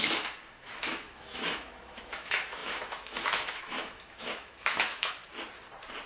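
Crunchy BBQ-flavoured crisps being bitten and chewed with the mouth close to the microphone: a string of irregular, sharp crunches, several a second.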